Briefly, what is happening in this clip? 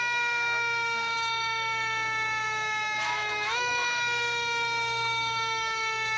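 A vehicle siren sounding continuously, its pitch jumping up quickly several times and sliding slowly down between the jumps. Voices are heard alongside.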